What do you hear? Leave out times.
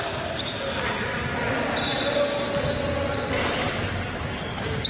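Indoor basketball game sounds echoing in a large gym: a basketball bouncing on the hardwood floor, sneakers squeaking, and players' voices calling out.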